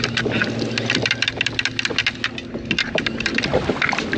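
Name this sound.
anchor reel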